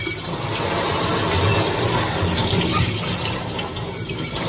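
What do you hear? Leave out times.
Sponge scrubbing a stainless steel pot in a steel sink: faint rubbing with a few sharp knocks of metal on metal.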